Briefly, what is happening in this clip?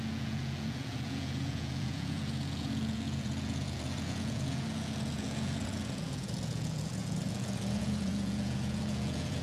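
Chevrolet-powered mini rod pulling tractor's engine idling with a steady low rumble, its pitch shifting a little as the throttle is eased on and off.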